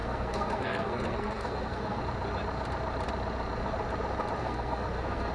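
Cessna 172N's four-cylinder Lycoming engine running steadily at low power as the aircraft rolls slowly along the runway, a constant drone heard from the cockpit.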